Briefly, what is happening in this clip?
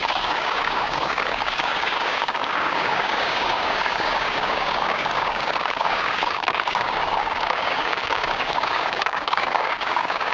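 Skis sliding fast down a snowfield, edges scraping over summer snow in a steady, unbroken hiss.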